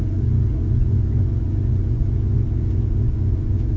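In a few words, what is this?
car engine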